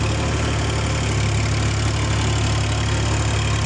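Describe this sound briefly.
Farm tractor's diesel engine running steadily as it drives a rotary tiller through wet paddy mud.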